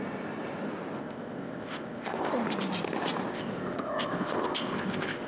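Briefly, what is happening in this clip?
Tennis rally on an indoor hard court: a few ball bounces before the serve.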